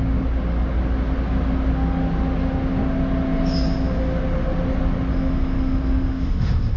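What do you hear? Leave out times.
Toronto subway train (TTC T1 car) running between stations, heard from inside the car.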